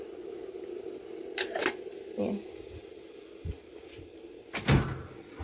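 A few short sharp clicks and knocks over a steady low hum, the loudest knock about four and a half seconds in.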